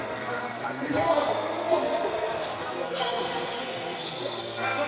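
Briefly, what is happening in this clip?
Indoor futsal play echoing in a large hall: shoes squeaking on the court, the ball struck a few times, and players shouting.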